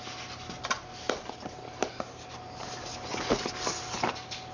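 Cardboard and paper packaging being handled: rustling with several light knocks and taps as inserts are lifted out of a cardboard box.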